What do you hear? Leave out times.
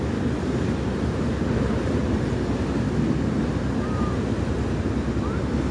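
Car ferry's engines and propellers working hard as it pulls away from the dock.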